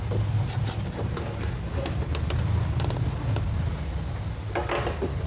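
Light clicks and rubbing of a plastic 2-pin wiring connector and its wires being handled and fitted, over a steady low hum.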